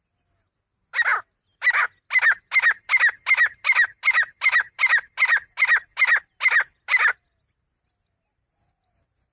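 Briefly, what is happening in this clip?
Grey francolin calling.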